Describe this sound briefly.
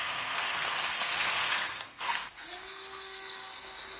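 Loud scraping and grinding, broken by many short gaps.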